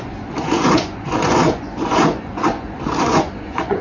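Paddle brush dragging through dry, tangled natural hair in short repeated strokes, about two a second, each a brief rasp.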